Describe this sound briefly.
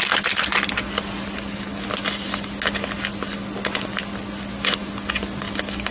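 Plastic instant-noodle sauce sachet being handled and torn open.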